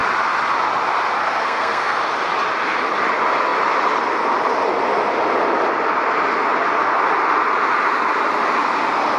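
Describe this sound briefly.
Boeing 747-8's four jet engines at takeoff power.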